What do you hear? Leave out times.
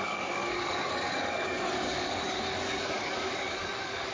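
Pesa Dart ED161 electric multiple unit passing close by, wheels running on the rails with a steady whine over the rumble.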